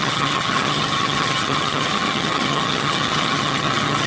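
Breville Sous Chef food processor running steadily, its blade chopping a nut-and-date crust mixture, run a little longer to bring it to a coarse, sand-like crumb.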